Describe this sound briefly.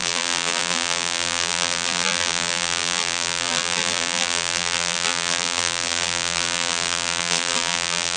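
Steady rush of a waterfall.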